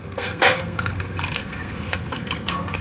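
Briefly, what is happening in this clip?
Cardboard box and clear plastic packaging tray being opened and handled: a string of sharp plastic clicks and crackles.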